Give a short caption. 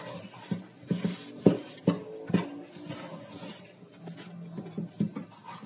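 Hands kneading soft, sticky dough in a plastic bowl: irregular soft squishes and pats, with a few sharp knocks.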